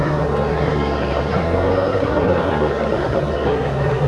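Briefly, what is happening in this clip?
Heavy diesel quarry machinery running steadily, a continuous low engine note with several held tones. Late on, a short cluster of low thumps.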